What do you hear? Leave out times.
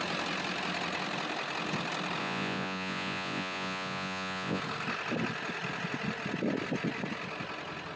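Ford 7.3-litre Powerstroke turbo-diesel V8 idling steadily.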